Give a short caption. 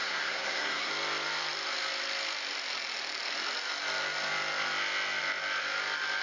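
Jigsaw cutting through cured fibreglass and resin, trimming the edge of a layup.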